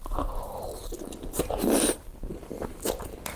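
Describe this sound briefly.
Close-miked eating of tandoori chicken: a person biting and chewing.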